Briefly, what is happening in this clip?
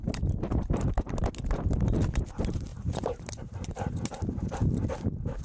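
Quick, irregular thumps and rustling of footfalls and camera knocks while running through grass.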